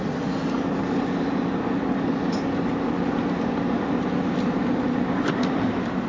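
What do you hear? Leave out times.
A car driving along a road, heard from inside the cabin: steady engine and tyre noise.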